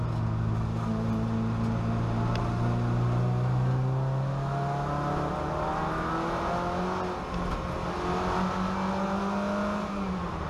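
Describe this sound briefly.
VW Golf race car's engine heard from inside the stripped cabin, running hard around the track, its pitch climbing and dropping several times as the car accelerates, shifts and slows for corners.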